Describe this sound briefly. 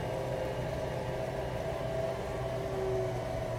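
JCB 540-140 Loadall telehandler's diesel engine, heard from inside the cab while the machine drives.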